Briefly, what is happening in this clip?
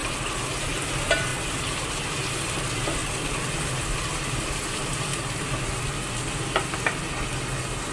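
Sliced onions sizzling steadily in hot oil in a metal pot, with a few taps and scrapes of a metal spatula against the pot as they are stirred.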